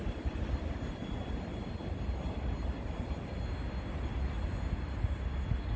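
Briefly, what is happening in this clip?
Wind buffeting the microphone, with the low rumble of a distant train on the line.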